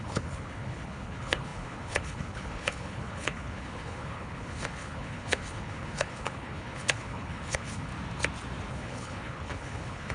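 A knife cutting through raw potato on a hand-held wooden cutting board: about a dozen sharp taps as the blade strikes the wood, irregularly spaced, stopping near the end, over a steady low background rumble.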